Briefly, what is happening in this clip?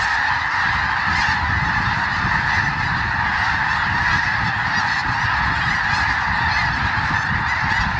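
A huge flock of snow geese calling all at once as it takes off and wheels overhead, a dense, unbroken din of high honks.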